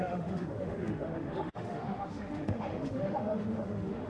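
Indistinct voices of several people talking and calling out, overlapping, with a momentary drop-out about two seconds in.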